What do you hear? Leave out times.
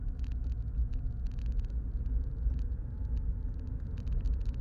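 Mazda MX-5 NB 1.8's four-cylinder engine and road noise heard from inside the cabin while driving. It is a steady low rumble, with the engine note drifting up and down a little.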